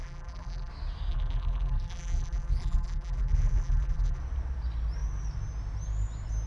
all the mornings of the ... - jul 5 2013 friday 07:09
5 July 2013, 07:09